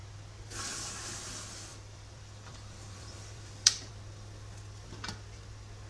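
Aluminium pressure cooker being opened after a sterilizing run: a brief hiss about half a second in, then a sharp metallic click as the lid is twisted free, and a softer click over a second later.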